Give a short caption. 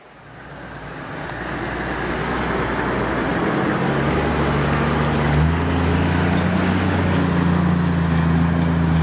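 Toyota LandCruiser 80 Series engine pulling steadily through a creek crossing, with water rushing and splashing around the wheels.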